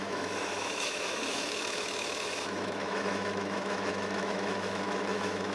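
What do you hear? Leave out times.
Benchtop drill press motor running steadily with a hum while holes are drilled in plywood parts.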